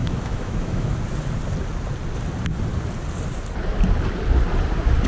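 Whitewater rapids rushing around an inflatable raft, with wind rumbling on the camera microphone; the water noise grows louder about three and a half seconds in.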